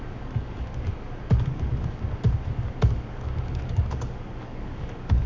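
Typing on a computer keyboard: irregular keystrokes at an uneven pace, with short pauses between them.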